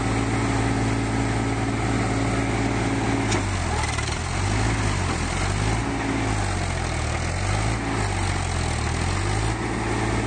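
Diesel tractor engines running under load, hauling a heavily loaded straw trolley out of a field. The engine note is steady at first, wavers up and down for several seconds from about three and a half seconds in, then steadies again near the end.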